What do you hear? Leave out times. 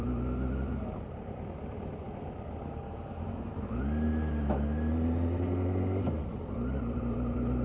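Motorcycle engine pulling away and accelerating.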